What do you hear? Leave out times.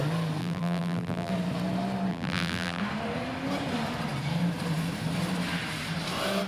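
A car's engine being revved hard, its pitch rising and falling over and over as the car is flung around cones on wet tarmac. Several loud bursts of tyre and wheelspin noise on the wet surface come over it.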